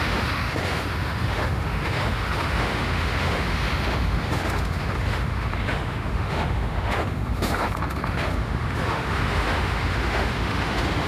waves on stony beach, footsteps in shingle